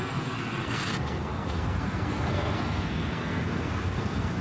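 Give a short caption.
Street traffic: a steady din of passing motor vehicles.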